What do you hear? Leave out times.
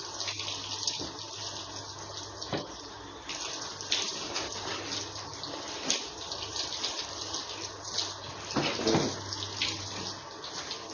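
Water splashing and trickling as a car body is washed by hand. A few sharp knocks stand out.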